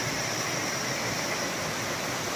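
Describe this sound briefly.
Water rushing and splashing down between boulders in a small rocky waterfall: a steady, even rush whose tone shifts a few times.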